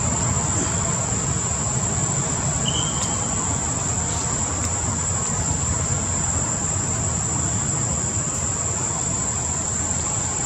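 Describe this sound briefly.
Insects droning with a steady high-pitched tone over a low rumble of forest ambience.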